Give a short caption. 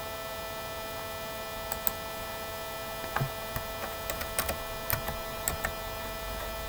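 Steady electrical hum on the recording, with scattered soft computer-mouse clicks.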